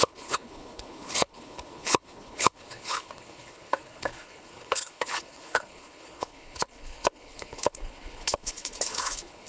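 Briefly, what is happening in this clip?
Cleaver chopping on a wooden chopping board.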